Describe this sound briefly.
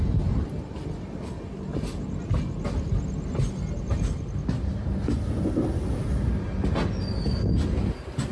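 Indian Railways passenger train running at speed, heard from the coach doorway. The wheels click sharply over rail joints above a low rumble.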